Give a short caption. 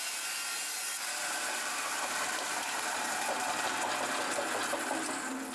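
Jonsered band sawmill sawing lengthwise through a squared timber beam to take off a board.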